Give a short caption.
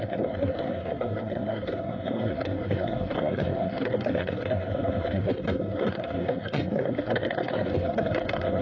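Mountain bike ridden fast along a bumpy dirt forest trail.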